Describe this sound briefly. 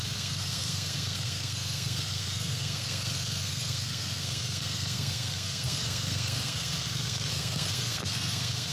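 Steady low hum and hiss of a worn early-1930s film soundtrack.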